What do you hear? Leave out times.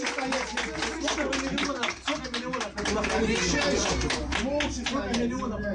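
A small crowd clapping hands in a room, with voices talking over the applause.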